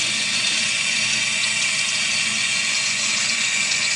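Bathroom sink tap running steadily, its stream splashing over hands held under it and into the basin.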